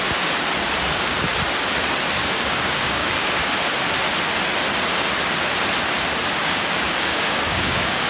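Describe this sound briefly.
Heavy rain falling steadily at night, with water streaming off a roof edge, a constant even hiss.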